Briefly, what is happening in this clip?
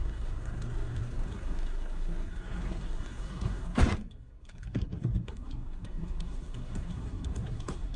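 Tow truck driving, heard from inside the cab: a steady low rumble of engine and road noise with scattered small clicks and rattles.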